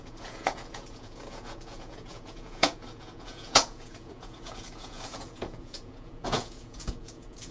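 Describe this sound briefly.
Hands opening a cardboard box of trading cards and taking out the packs: cardboard rustling and scraping, with several sharp clicks.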